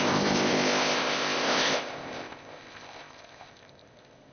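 A body falling into a pond: a sudden heavy splash, loud for about two seconds, then dying away into quieter water noise.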